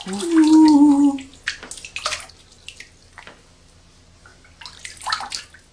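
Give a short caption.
A hand swishing and squelching through water-soaked Orbeez beads in a filled bathtub, making scattered short splashes and wet clicks. Two louder short pitched squeals stand out.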